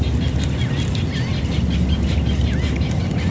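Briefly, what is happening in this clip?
Birds chirping faintly over a steady low rumble on the water.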